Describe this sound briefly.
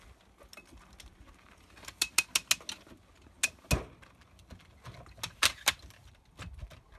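Rooftop tent and its telescoping aluminium ladder clattering as the tent is unfolded and the ladder pulled out.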